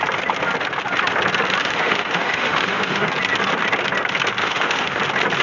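Heavy hailstorm: hailstones and rain pelting down in a dense, steady patter of countless small impacts, heard from inside a parked car.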